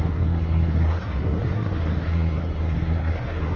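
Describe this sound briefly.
Steady low mechanical hum over a rumble, from a nearby motor or engine running without change.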